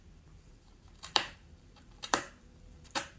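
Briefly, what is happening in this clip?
A pet rabbit biting and gnawing on cardboard.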